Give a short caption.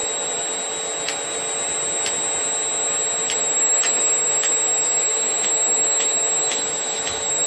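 Steady high-pitched electrical whine over a low hum, heard as a FANUC industrial robot arm is jogged slowly by hand from its teach pendant. About a dozen faint, irregularly spaced clicks sound over it.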